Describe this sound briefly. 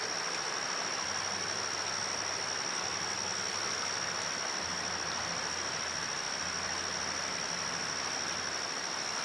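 River water rushing steadily over shallow rocks and riffles, with a steady high-pitched whine running throughout.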